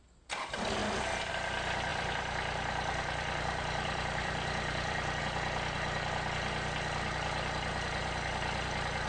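Kubota compact tractor's diesel engine starting: it cranks and catches almost at once about half a second in, then runs steadily at idle before cutting off near the end.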